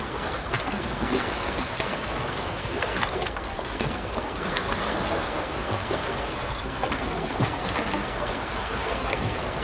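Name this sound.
waves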